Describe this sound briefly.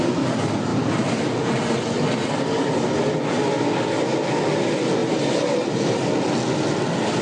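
A field of UMP dirt modified race cars running their V8 engines at racing speed: a loud, continuous din of many engines, rising and falling in pitch as the drivers lift and get back on the throttle through the turns.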